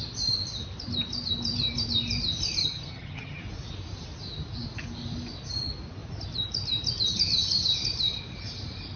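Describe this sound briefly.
Forest birds singing: faint, rapid series of high chirps and short trills that come in bursts, one after another, over a low background hiss.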